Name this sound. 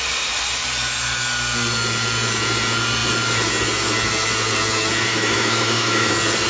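angle grinder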